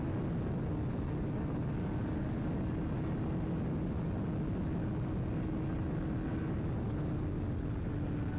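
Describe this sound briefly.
On-board sound of a BMW S1000R's inline-four engine cruising at a steady highway speed, under heavy wind rush on the microphone.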